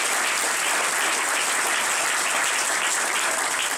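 Audience applauding steadily, thinning out right at the end.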